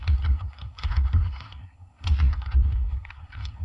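Typing on a computer keyboard: two quick runs of keystrokes with a short pause about halfway.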